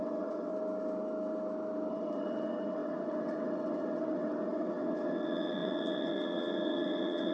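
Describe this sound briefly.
Interior hum of a 3000/3100 class railcar upgraded to hybrid drive: a steady machine drone with a constant whine.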